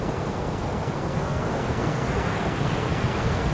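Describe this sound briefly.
Steady, dense rushing noise at all pitches.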